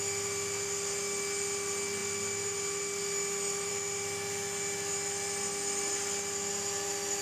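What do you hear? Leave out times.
Align T-REX 500 electric RC helicopter hovering: a steady whine from the motor and drive gears over the rushing of the spinning rotor blades, holding one even pitch.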